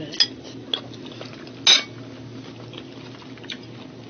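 Cutlery clinking against a plate: a few sharp clicks, the loudest about two seconds in, and one near the end that rings briefly.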